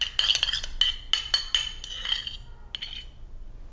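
Metal spoon clinking and scraping against a small stainless steel bowl while scooping sauce: a quick run of ringing taps through the first two and a half seconds and one more near three seconds.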